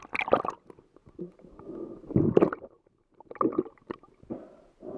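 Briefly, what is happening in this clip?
Water sloshing and gurgling around an underwater camera housing in muffled, irregular surges, with scattered sharp clicks and knocks on the housing.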